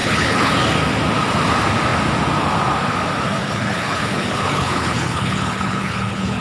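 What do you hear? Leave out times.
Steady city road traffic: motorbike and car engines running along the street, with no break.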